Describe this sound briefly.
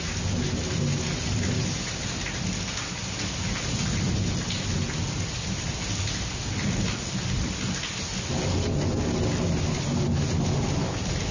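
Steady rain hiss with thunder rumbling low several times.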